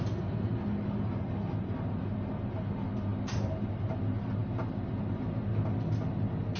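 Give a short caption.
Washing machine running with a steady, loud low mechanical hum, and a few sharp clicks spread through it.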